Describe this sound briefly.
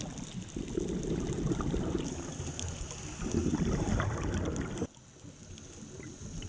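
Scuba diver breathing through a regulator underwater.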